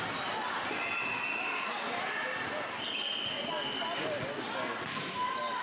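Echoing indoor volleyball hall: many voices talking and calling out at once, with sharp thuds of volleyballs being hit and bounced. Two short, steady high-pitched tones sound about one and three seconds in.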